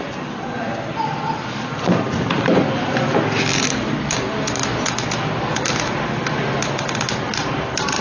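Two sharp knocks, then a run of light clicks and ticks from a hot glue gun being handled against the work, thickest near the end as the nozzle is put to the joint.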